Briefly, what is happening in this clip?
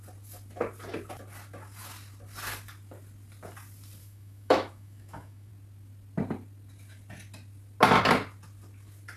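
Household dusting sounds: objects on a wooden shelf being picked up, set down and wiped with a cloth, giving scattered light knocks, clicks and rubbing.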